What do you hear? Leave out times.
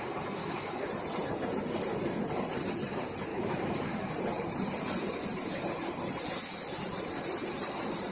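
Paddy and multicrop thresher running under load as paddy straw is hand-fed into it: a loud, steady mechanical din with a strong hiss from the threshing drum and fans.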